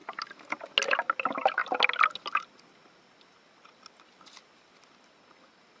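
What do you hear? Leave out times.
Water splashing and gurgling around an underwater camera housing as it goes below the surface of a shallow stream.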